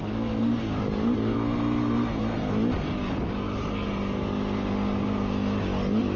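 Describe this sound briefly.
A 2018 Beta 500RR's single-cylinder four-stroke engine runs under way, its revs rising and falling over and over as the throttle opens and closes.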